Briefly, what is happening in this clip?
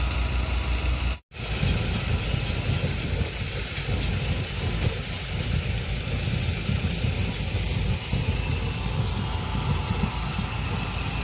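Tractor-powered threshing machine running while threshing mung bean plants: a steady, loud mechanical rumble with a fast churning beat.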